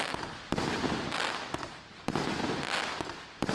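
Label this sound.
fireworks cake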